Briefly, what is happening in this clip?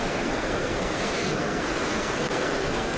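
Surf washing steadily against the rocks of a jetty.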